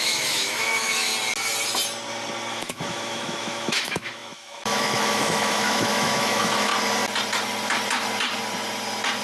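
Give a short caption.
Workshop power-tool noise: a steady machine hum with scattered clicks and knocks, changing abruptly several times between edited shots.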